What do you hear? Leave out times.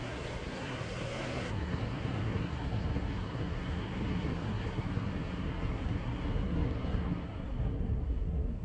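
Wind buffeting the microphone, a steady rush with gusty low rumbling.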